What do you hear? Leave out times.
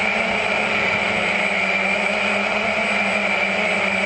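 Walkera QX350 quadcopter's brushless motors and propellers whining, heard close from the drone's own camera.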